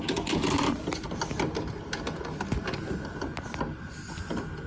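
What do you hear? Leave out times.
Panasonic PV-V4022 VHS video recorder taking a tape and going into play.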